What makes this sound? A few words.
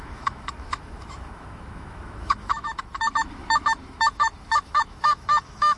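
metal detector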